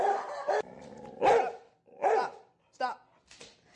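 Dog barking: three short barks a little under a second apart, the first about one and a half seconds in.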